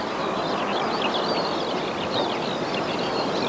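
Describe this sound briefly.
Outdoor ambience: many small birds chirping continuously over a steady rushing background noise.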